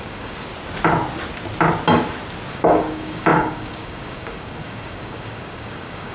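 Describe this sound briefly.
Mushrooms and vegetables sautéing in a pan with a steady faint sizzle, while a stirring utensil scrapes and knocks against the pan.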